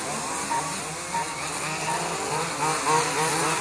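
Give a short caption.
Several quarter-scale RC race cars' Zenoah 270RC two-stroke petrol engines buzzing as they race through the corner, their pitches rising and falling with the throttle and overlapping.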